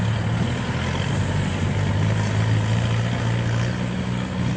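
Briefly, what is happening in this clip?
Kubota DC-95GM combine harvester working under load while cutting and threshing rice: a steady diesel engine drone over a continuous noisy rush from the machine.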